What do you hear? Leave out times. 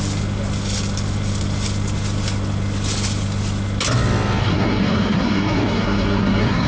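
Outdoor unit of a 2006 Trane XL16i heat pump starting up in heat mode.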